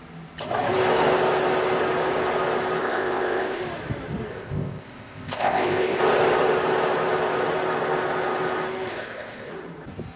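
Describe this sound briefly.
Metal lathe cutting a screw thread in repeated short passes.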